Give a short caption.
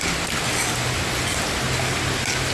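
Metal spoon clinking and scraping against a nonstick frying pan while stirring fried rice, in about a dozen irregular clicks. Under it runs a steady hiss with a low hum.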